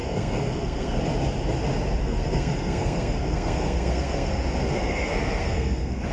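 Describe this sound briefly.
Keikyu New 1000 series electric train pulling out of the station.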